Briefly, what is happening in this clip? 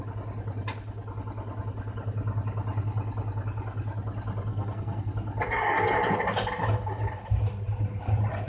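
Front-loading washing machine running a wash cycle: a steady low motor hum, with water and laundry sloshing in the turning drum and a few clunks.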